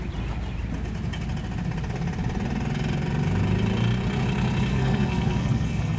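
Antique tractor engine idling steadily, growing louder about three seconds in.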